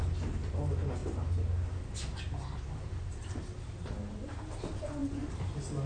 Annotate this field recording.
A quiet library space for the 'Societe et Civilisation' section (recorded using the internal microphones of a Tascam DR-40)